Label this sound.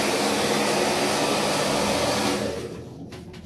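hair dryer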